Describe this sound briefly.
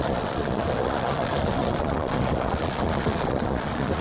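CN freight train's autorack cars rolling past, a continuous rumble of steel wheels on rail broken by irregular knocks as the wheels cross rail joints.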